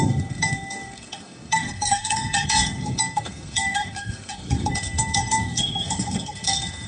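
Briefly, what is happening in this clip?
Bells on a herd of goats clanking and ringing irregularly as the animals move and graze, many quick strikes with a ringing tone between them. A low rumble comes and goes underneath.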